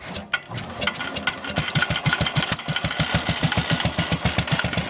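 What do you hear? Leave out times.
The 12 hp Tecumseh engine on a 1974 Sears Suburban ST16 garden tractor cold starting after two weeks of sitting.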